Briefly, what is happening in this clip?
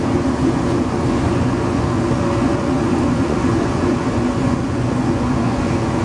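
Alstom NS-16 rubber-tyred metro train running at speed between stations, heard from the driver's cab: a steady running noise with a steady hum.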